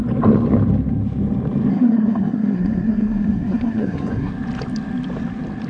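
Newport Vessels NK-180S brushless kayak motor spinning up with a rising whine, then running steadily in reverse with a low hum and a higher whine.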